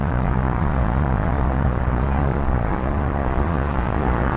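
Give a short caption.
Steady low rumble of distant engines.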